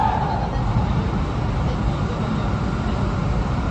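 Cabin running noise of a Joetsu Shinkansen E2-series car at speed, heard from inside: a steady low rumble of the wheels on the rails. A faint steady tone comes in about one and a half seconds in.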